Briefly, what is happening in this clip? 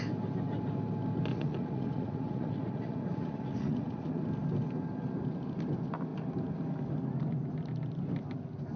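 KiHa 54 diesel railcar running, heard from inside the cabin.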